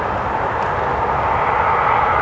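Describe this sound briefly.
A vehicle approaching.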